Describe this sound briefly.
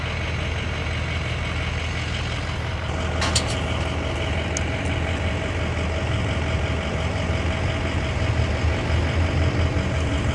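A truck engine idling steadily with a low hum.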